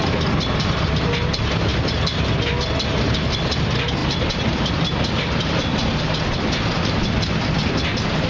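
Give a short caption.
Farm machinery running with a steady, loud mechanical clatter of rapid clicks and rattles over a low drone.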